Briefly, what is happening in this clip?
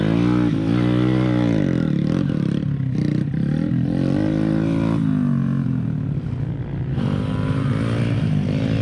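Dirt bike engines racing on a motocross track, revving up and falling off again and again as the riders work the throttle, with more than one bike heard at once at times.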